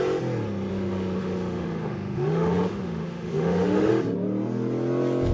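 Engine of a long-travel Toyota Tacoma off-road truck revving hard again and again, its pitch climbing and falling with each rev. About five seconds in, the revving gives way to a deep rumble.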